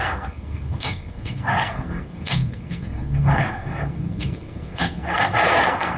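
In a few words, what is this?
scissors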